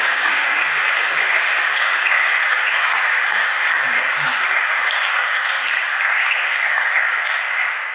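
Audience applause: many hands clapping steadily, dying away near the end.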